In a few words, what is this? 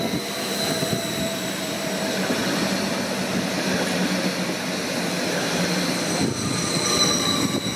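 train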